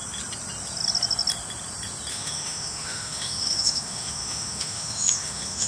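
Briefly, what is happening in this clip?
Insects chirping.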